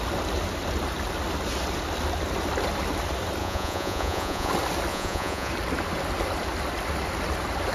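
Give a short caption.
Shallow creek water rushing steadily over rocks in a small riffle, with a steady low rumble underneath.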